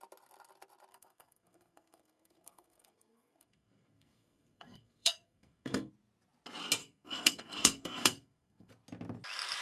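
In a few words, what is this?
power tool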